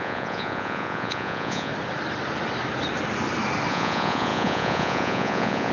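Road traffic below: cars driving through a junction, their engine and tyre noise building in the second half as a car passes close by.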